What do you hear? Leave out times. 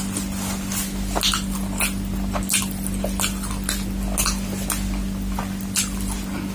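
Close-miked eating by hand.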